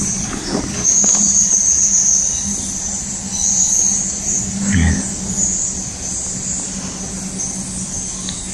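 Insects in the surrounding forest make a steady high-pitched drone that swells and fades in waves. There is a single dull thump about four and a half seconds in.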